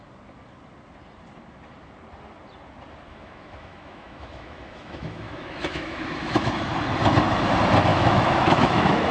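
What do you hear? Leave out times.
ScotRail class 158 diesel multiple unit passing at speed.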